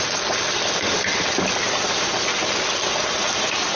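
Diced onion, celery and bell pepper sautéing in butter and sausage drippings in a hot pan: a steady sizzle, with a few light clicks about a second in.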